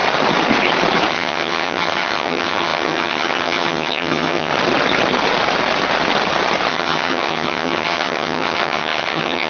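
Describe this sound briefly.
Heavy monsoon rain falling steadily: an even hiss with a dense patter of drops.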